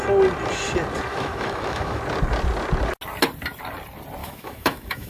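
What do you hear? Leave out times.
Wind and water rushing past a fast-moving rigid inflatable boat.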